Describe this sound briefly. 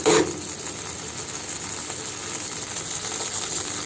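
Thick tomato and red chilli chutney paste frying in a steel pan, stirred with a steel spoon.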